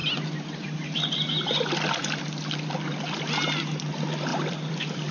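Water splashing and trickling at the side of a kayak where a landed cod is held in the water on a lip grip, with a louder splash about two seconds in. Short bird chirps sound over it.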